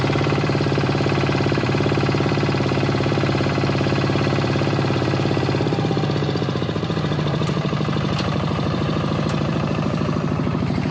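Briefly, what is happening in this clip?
Single-cylinder diesel engine of a two-wheel walking tractor running steadily while it tows a loaded timber trailer.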